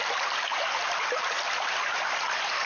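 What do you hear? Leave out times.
Running water: a steady trickling stream.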